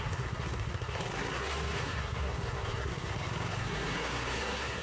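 Yamaha TriCity 125's single-cylinder four-stroke engine running, heard close at the exhaust muffler, with a steady, even beat of exhaust pulses.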